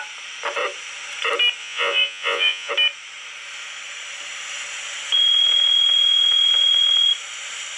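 A cordless phone's voice-scrambled transmission heard through a scanner's speaker, with a steady hiss. A number is dialed in a quick series of about eight short keypad beeps. A few seconds later comes one steady high tone about two seconds long.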